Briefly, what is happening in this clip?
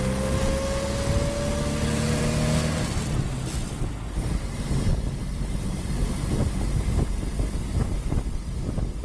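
1924 Bullnose Morris Cowley's four-cylinder engine driving the open car along the road.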